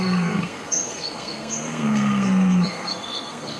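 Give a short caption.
Red deer stag roaring, its rutting call.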